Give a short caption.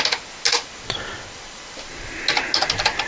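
Typing on a computer keyboard: a quick run of keystrokes, two single key presses.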